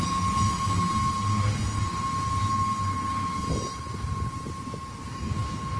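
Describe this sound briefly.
Double-stack container train's well cars rolling past with a steady low rumble.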